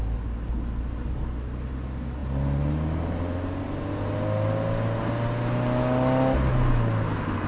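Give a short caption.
Toyota 86's 2.0-litre flat-four engine being driven with a manual gearbox, revs climbing and falling over and over.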